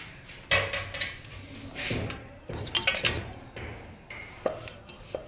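Stainless-steel mixer-grinder jar and steel plate clinking and knocking together as ground dry fruit is tipped and tapped out of the jar, a few sharp metallic knocks with soft scraping between them.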